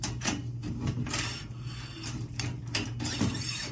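A steel go-kart axle being slid by hand through the bearings in its rear mounting brackets: irregular metallic scrapes and clinks as it feeds through, over a steady low hum.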